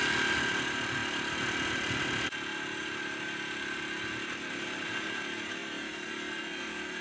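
Dirt bike engine running steadily while riding, heard from on the bike. The sound drops abruptly about two seconds in, where one take is spliced to another.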